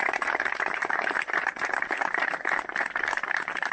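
A small group of people applauding: many hands clapping together in a dense, irregular patter.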